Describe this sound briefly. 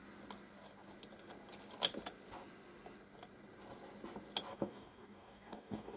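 Small metal parts of a vintage ignition coil and key switch being handled and fitted by hand on a plastic tub.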